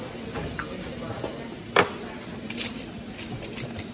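Handling noise at a pedicure foot basin: one sharp knock about two seconds in, followed by a few faint light clicks.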